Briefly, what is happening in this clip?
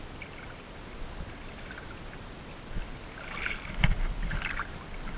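Seawater sloshing and splashing against a GoPro's waterproof housing held at the surface, muffled by the case.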